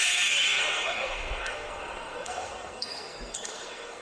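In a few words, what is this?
game signal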